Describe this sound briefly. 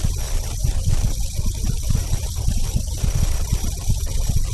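Steady electrical hum and hiss, with two faint high-pitched whines and an irregular low rumble underneath.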